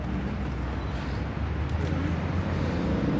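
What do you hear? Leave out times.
Steady rumble of road traffic.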